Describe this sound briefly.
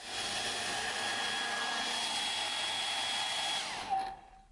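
Northmace HDNM12 hair dryer on its high setting: a steady rush of air from its small 12-volt motor and fan with a thin high whine.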